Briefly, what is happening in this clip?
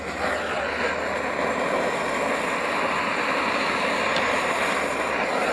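Egg mixture frying in oil in a pan on a portable gas canister camping stove: a steady sizzle together with the burner's hiss.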